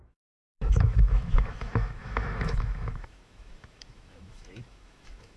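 The decaying tail of a logo-intro boom, then after a short gap a loud low rumble with sharp knocks for about two and a half seconds: wind and handling on a helmet-mounted action camera. It then drops to faint scattered ticks and rustles.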